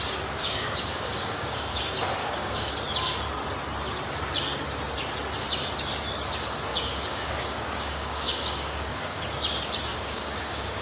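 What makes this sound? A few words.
bird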